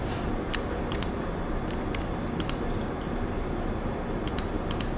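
Computer keyboard keys tapped in short, irregular bursts, with two louder clicks just after the start.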